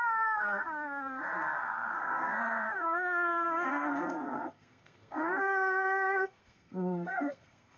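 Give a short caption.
A puppy crying in a series of high, wavering whines and howls, about seven cries with short pauses between, the last two brief. It cries in distress as parasites embedded in its ear are pulled out with tweezers.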